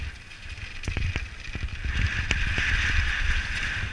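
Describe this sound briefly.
Specialized Stumpjumper mountain bike descending a gravel trail at speed: tyres rolling over loose gravel, constant clicks and knocks as the bike rattles over bumps, and low wind rumble on the camera microphone.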